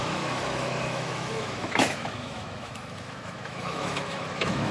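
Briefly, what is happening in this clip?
Motorcycle engine running.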